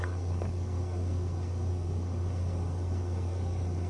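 Room tone: a steady low hum under faint hiss, with a short click near the start and another couple of clicks about four seconds in.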